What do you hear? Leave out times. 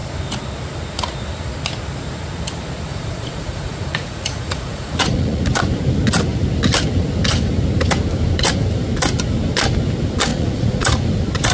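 Scattered light taps.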